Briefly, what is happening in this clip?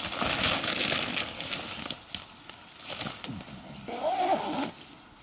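Footsteps and rustling of a person walking a portage trail while carrying a canoe, irregular and uneven.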